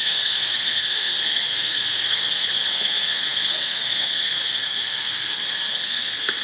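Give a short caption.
Insect chorus, a steady high-pitched drone.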